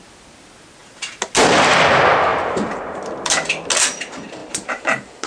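A single rifle shot from a Mosin-Nagant M91/30 firing surplus 7.62x54R light ball, with a long echoing tail, about a second in. It is followed about two seconds later by a run of sharp metallic clicks and clanks as the bolt is worked to eject the case and chamber the next round.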